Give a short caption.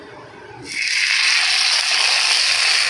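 Rice and urad dal batter sizzling as it hits the hot, oiled clay kadhai.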